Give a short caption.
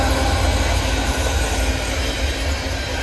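CN freight train passing.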